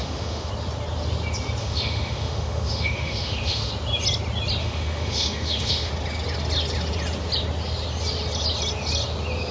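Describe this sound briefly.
Birds chirping in quick, high, short notes throughout, over a steady low hum.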